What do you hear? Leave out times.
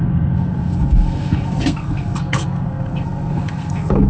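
Steady low drone of the tugboat's running machinery heard inside a small cabin. Over it come a few knocks of a mug and hands on a table.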